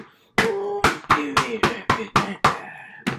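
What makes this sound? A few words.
impacts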